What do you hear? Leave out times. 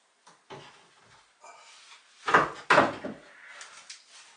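A series of irregular wooden knocks and clunks as a heavy wooden cat scratching post is hung onto wooden French cleats (Keilleisten) on a wall, wood striking wood.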